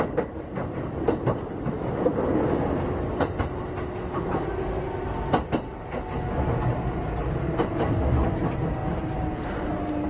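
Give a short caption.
Kintetsu 8600 series electric train running: the motor and gear whine rises in pitch as the train accelerates, holds.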